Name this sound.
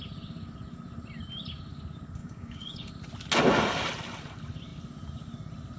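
splash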